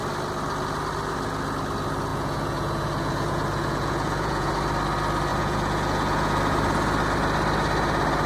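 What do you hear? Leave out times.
John Deere 4555 tractor's six-cylinder diesel engine being started: a short beep.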